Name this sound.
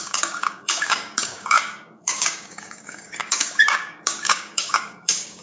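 spoon scraping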